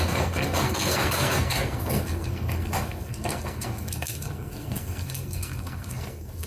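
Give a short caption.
Two puppies eating dry kibble from a stainless steel bowl and a ceramic bowl: chewing and crunching, with the bowls clinking and knocking now and then.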